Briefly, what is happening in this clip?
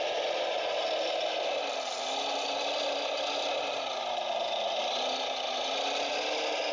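Radio-controlled Volvo wheel loader working on gravel: a steady whining motor sound whose pitch dips and climbs back several times as it drives and works its bucket.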